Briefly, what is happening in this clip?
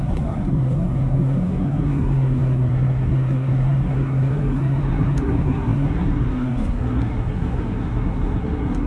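Inside the cabin of a 1973 Mercedes-Benz 450SEL on rough, broken pavement: a steady road and tyre rumble with a few sharp knocks from bumps.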